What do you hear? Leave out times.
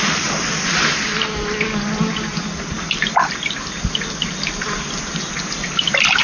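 Water dripping and trickling in small drops: a few scattered drips.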